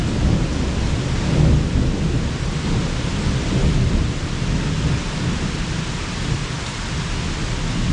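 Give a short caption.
Steady rain hiss.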